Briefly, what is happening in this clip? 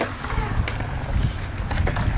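BMX bike tyres rolling on a concrete skatepark surface, a steady low rumble with scattered sharp clicks and knocks from the bikes.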